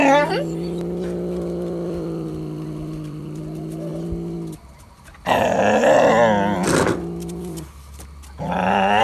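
Calico cat growling and yowling. A long, steady low growl lasts about four seconds, then loud wavering yowls rise and fall around the middle and again near the end: a cat's defensive threat display.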